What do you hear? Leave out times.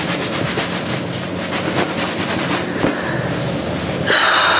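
A towel rubbing quickly over wet hair, a rapid rhythmic rustle.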